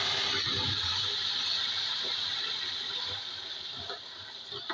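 Ground spinach purée poured into hot oil with browned onions, sizzling. The sizzle bursts up at once, loud at first, then slowly dies down and stops abruptly near the end.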